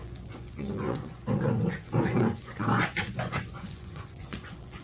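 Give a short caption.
Two dachshunds tussling: a stretch of rough growling and scuffling.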